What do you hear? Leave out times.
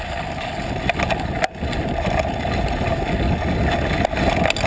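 Trek Fuel EX8 full-suspension mountain bike riding fast down rough dirt and rock singletrack, heard from a camera on the seat post: a heavy tyre and suspension rumble with frequent knocks and rattles from bumps.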